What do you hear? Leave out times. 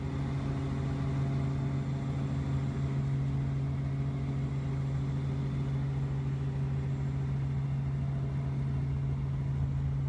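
Robinson R44 helicopter's six-cylinder piston engine and rotor running steadily, a loud constant drone heard from inside the cabin. It starts abruptly and holds without change.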